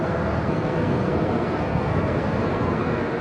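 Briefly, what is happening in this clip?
Jet airliner engines running at taxi power, a steady broad rush of engine noise across the airfield.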